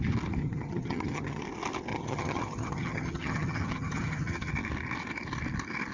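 Small plastic wheels of a ride-on flicker swing car rolling over rough tarmac: a steady, gritty rumble.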